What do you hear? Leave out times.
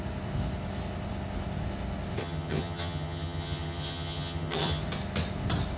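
Hands patting a risen ball of pretzel dough flat: a series of irregular soft slaps and thumps.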